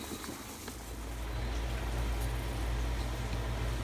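Steady noise from a pot of spaghetti at the boil, joined about a second in by a low steady hum.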